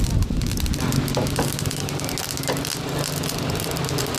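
Crackling fire with frequent sharp irregular pops over a low steady hum, typical of bamboo tubes of sticky rice (khao lam) roasting over a fire.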